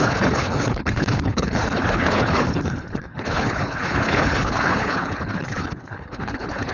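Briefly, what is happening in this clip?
Typhoon winds gusting at around 50 m/s, buffeting the microphone.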